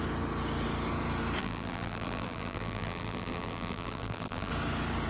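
A small motor running steadily, a constant drone with no change in pitch, and a sharp click about four seconds in.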